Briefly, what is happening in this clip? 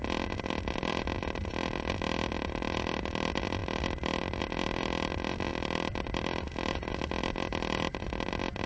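Passenger train in motion, heard from inside the carriage: a steady loud rumble with dense irregular rattling and clicking from the wheels and track.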